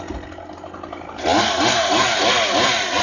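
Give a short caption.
Gas chainsaw cutting tree branches.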